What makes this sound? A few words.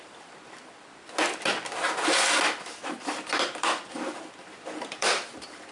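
electric screwdriver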